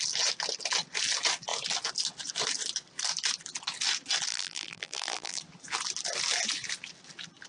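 Trading card packs being torn open, their plastic wrappers crinkling and crackling in quick, irregular bursts. It goes quieter near the end.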